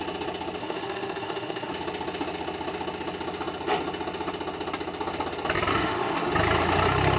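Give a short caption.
Swaraj 744 FE tractor's three-cylinder diesel engine idling steadily.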